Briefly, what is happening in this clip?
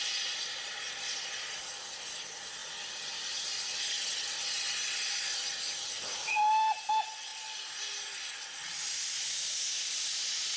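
Steam locomotive hissing steadily, with short whistle toots.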